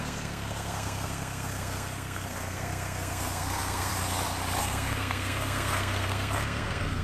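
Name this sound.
motorcycle engine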